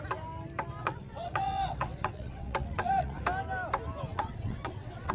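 Young girls' high-pitched voices shouting and calling out, with a run of sharp claps about three a second underneath.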